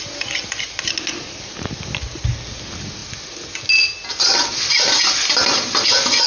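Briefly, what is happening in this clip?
Minced garlic and ginger frying in sesame oil in a stainless steel wok, stirred with a steel spatula that scrapes and taps the pan.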